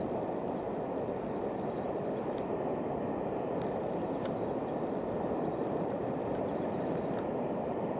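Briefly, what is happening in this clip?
Ocean surf breaking and washing up a sandy beach: a steady low rush.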